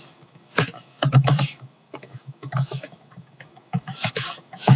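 Typing on a computer keyboard: irregular keystrokes, some single and some in quick runs of several taps, with short pauses between.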